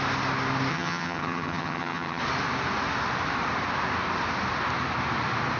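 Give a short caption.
Steady road traffic noise.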